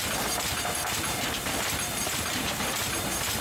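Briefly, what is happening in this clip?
Turbo 505 Silver Edition tandem pallet nailing machine running: a steady, dense clatter of many quick knocks as its nailing heads drive nails into the wooden pallet boards.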